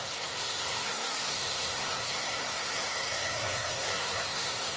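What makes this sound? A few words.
track saw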